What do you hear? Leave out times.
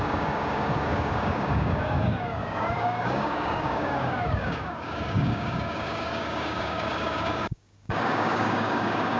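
Hough Pay Loader wheel loader engine running steadily.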